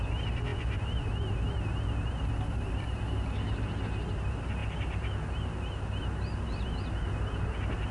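A steady low rumble, with a continuous high warbling tone rising and falling about three times a second, and a few short chirps near the end.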